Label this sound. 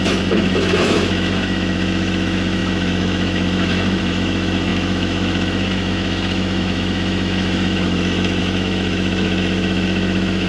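tractor engine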